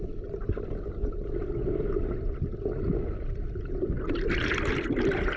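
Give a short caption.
Water gurgling and rushing, with most of the sound low and muffled.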